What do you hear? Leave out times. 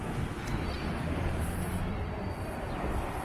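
Articulated city bus driving past close by at the curb.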